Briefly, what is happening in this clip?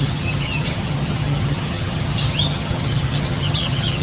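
Birds calling outdoors.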